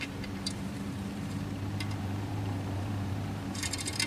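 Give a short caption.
Campbell's dwarf hamster scratching and shuffling at a plastic wheel and in paper bedding: faint scattered scratches.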